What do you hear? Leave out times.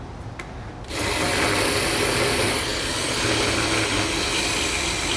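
Powered acetabular reamer, a 48 size, running as it reams the socket of a model pelvis, a steady drill-like whir with grinding.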